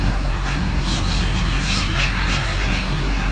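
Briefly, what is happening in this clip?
Outdoor ambience.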